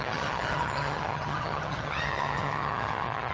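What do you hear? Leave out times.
Busy, echoing sports hall during volleyball play: players' voices calling and chattering, with repeated sharp thuds of volleyballs being hit and bouncing on the hardwood floor.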